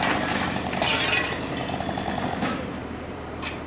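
A firefighter's petrol chainsaw running under several sharp breaking and cracking crashes as wood and glass give way.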